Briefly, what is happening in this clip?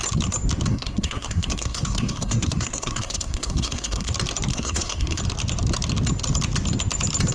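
Rapid, continuous key clatter from a backlit mechanical keyboard typed at speed-test pace, about 133 words a minute, with a few brief pauses.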